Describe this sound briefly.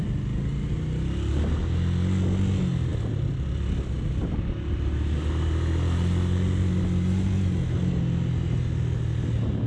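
Romet K125's 125cc single-cylinder four-stroke engine heard from the rider's seat while riding.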